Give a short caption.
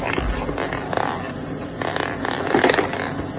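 Handling noise from a plastic golden-snitch maze ball turned in the hands: faint scattered ticks and scrapes.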